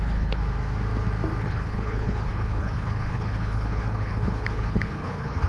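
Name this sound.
air compressor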